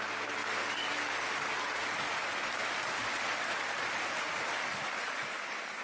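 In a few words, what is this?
applause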